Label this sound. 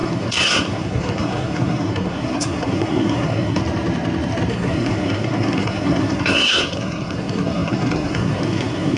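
ladle scraping wok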